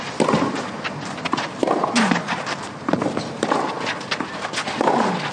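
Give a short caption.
Clay-court tennis rally, starting with a serve.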